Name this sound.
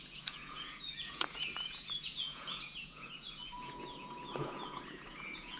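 birds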